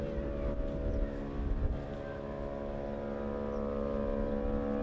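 A ship's horn sounding one long, steady blast, several tones held together, over a low rumble.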